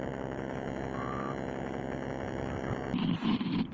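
Motorcycle engine idling with a steady hum. The hum cuts off abruptly a little after three seconds in and is followed by quieter, uneven sounds.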